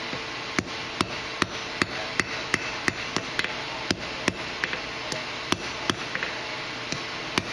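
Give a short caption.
Blacksmith's hand hammer striking a hot steel bar on an anvil.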